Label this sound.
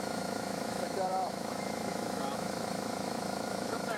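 air compressor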